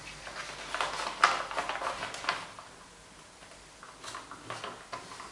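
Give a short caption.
Paper stencils and a wide roll of tape being handled on a wooden board: intermittent rustling, scraping and light knocks, with the tape pulled off the roll and pressed down.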